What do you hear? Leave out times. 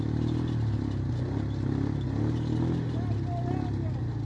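ATV engine running steadily while the quad sits high-centred in a muddy rut.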